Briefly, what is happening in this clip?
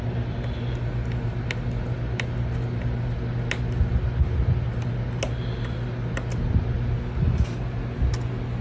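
Irregular light clicks and taps of fingers handling the opened laptop's internal plastic and metal parts around the cooling fan, with a few duller knocks, over a steady low hum.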